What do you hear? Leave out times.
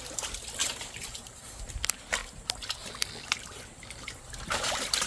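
Scattered light taps and clicks.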